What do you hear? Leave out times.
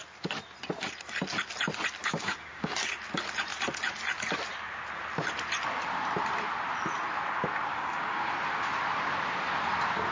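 A metal fork clinking and scraping against a ceramic bowl as rice is stirred into beaten eggs: many quick, uneven taps.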